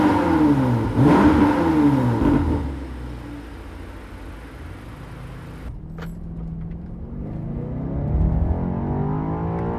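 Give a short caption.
BMW X6 M Competition's 4.4-litre twin-turbo V8 through a Supersprint exhaust: a series of sharp throttle blips, each rising and dropping back, with idle between them.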